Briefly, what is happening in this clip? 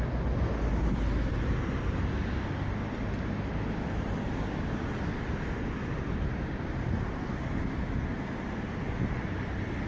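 Steady rumble of engines and traffic.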